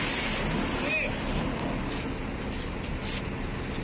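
Steady rain falling, a continuous hiss with scattered faint taps of drops.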